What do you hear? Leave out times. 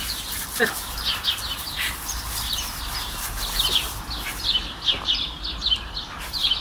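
Small birds chirping steadily in the background.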